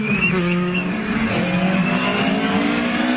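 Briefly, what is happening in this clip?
Ford Escort BDA rally car's Cosworth BDA twin-cam four-cylinder engine driven hard: its pitch climbs under acceleration and drops back again and again as the driver shifts gears and lifts off for corners.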